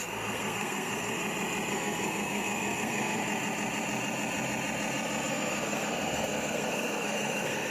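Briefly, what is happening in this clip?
Engine sound of a radio-controlled MAN tractor truck pulling a low-loader trailer, running steadily.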